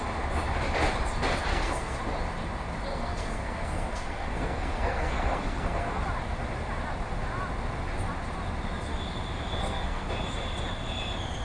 Taoyuan - In the compartment
from Yangmei Station to Fugang Station, Sony PCM D50+ Soundman OKM II
Taoyuan County, Taiwan, 14 August 2013